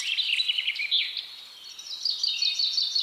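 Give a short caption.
European greenfinch singing.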